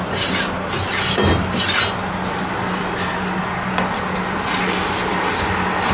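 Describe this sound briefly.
Kitchen cutlery clatter.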